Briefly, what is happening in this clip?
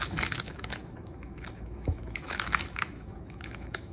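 Aluminium foil crinkling and crackling as a knife slices a block of cheddar cheese on it, with irregular sharp clicks from the blade.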